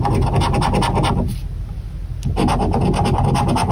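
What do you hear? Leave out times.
A coin scratching the scratch-off coating on a paper lottery scratchcard, in two bouts of rapid back-and-forth strokes.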